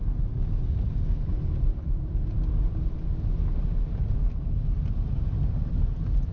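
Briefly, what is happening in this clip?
Car driving on a wet road, heard from inside the cabin: a steady low rumble of engine and tyre noise.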